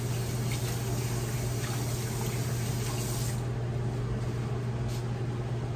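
Water running from a faucet that shuts off about three seconds in, followed by a single knock near the end, over a steady low background hum.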